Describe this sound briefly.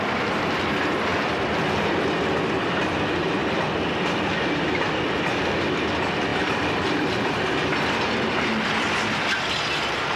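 Long freight train passing close at speed behind an electric locomotive: a loud, steady rumble and rattle of the wagons, with the wheels clicking over the rails.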